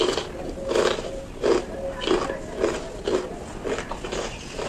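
A person chewing a mouthful of crisp potato chips and Kurkure snacks with chutney and mayonnaise: a quiet, crunchy chew about twice a second.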